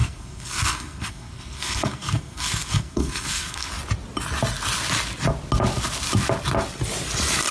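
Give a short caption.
Fingers working slime.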